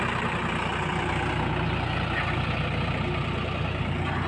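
Sonalika farm tractor's diesel engine running steadily as it pulls a trailer loaded with boulders past and away, its sound slowly fading.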